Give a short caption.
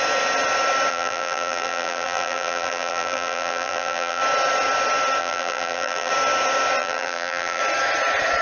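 Embossing heat tool blowing hot air steadily, a rushing noise with a thin high whine, melting clear embossing powder on a stamped card.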